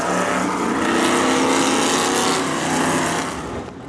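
Open-wheel historic race car's engine running hard at high revs as the car passes at speed. The sound falls away near the end.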